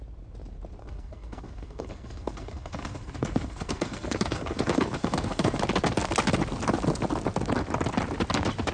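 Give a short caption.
Horse galloping over hard desert ground.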